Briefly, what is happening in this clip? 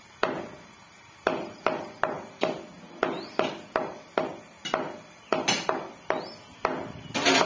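Meat cleaver chopping goat meat on a wooden chopping block.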